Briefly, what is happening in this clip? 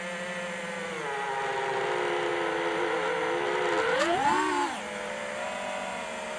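FPV drone's brushless electric motors and propellers whirring, the pitch shifting with the throttle.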